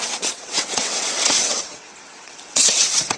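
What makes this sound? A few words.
paper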